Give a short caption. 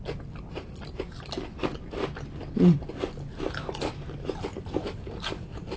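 Two people faintly crunching and chewing Pringles stacked potato crisps, a steady run of small crisp crackles as the chips are bitten and broken up.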